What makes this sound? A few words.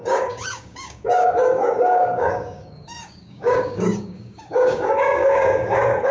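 dog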